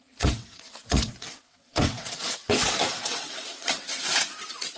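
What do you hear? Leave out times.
A blade chopping into wood: a series of sharp, heavy strikes at irregular intervals.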